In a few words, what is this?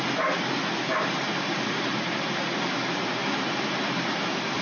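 animal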